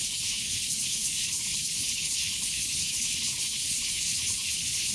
Changbin Township, Taiwan - Cicadas sound
Cicadas sound, Frogs sound, Birds singing, Traffic Sound
Zoom H2n MS+XY